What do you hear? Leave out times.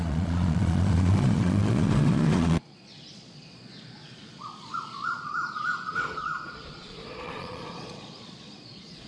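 Quick footsteps.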